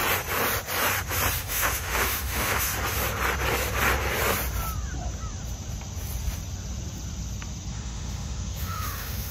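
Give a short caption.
A stiff brush scrubbing a flat headstone.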